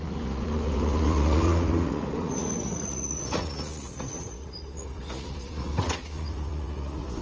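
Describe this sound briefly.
Automated side-loader garbage truck working its cart-lifting arm. The diesel engine revs up and falls back several times as the hydraulic arm cycles, with sharp bangs as the carts are slammed at the top to knock the trash loose and set back down.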